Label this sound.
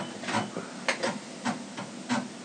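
computer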